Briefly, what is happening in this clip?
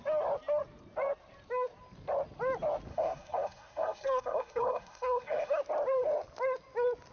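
A brace of male beagles giving voice while trailing a rabbit.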